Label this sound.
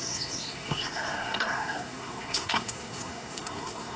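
bird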